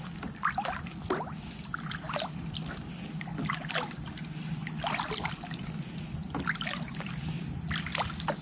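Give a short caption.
Kayak paddling.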